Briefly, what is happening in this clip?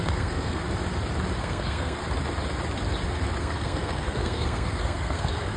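Heavy rain falling steadily on leafy trees and a lawn, an even hiss of rainfall.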